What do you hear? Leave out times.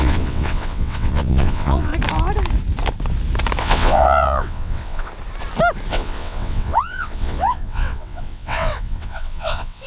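Heavy low rumbling and buffeting on the camera microphone.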